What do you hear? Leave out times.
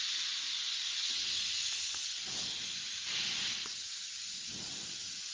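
Vacuum forming machine's air system hissing loudly as the hot plastic sheet is formed over the mould. The hiss starts suddenly after two short clunks, holds steady, dies away.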